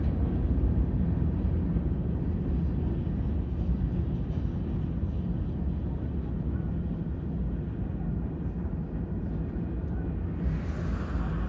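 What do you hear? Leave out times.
CSX mixed manifest freight train of covered hoppers and boxcars rolling past, a steady low rumble.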